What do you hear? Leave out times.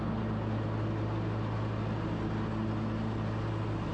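A zero-turn lawn mower's engine running steadily as it mows, a constant even hum.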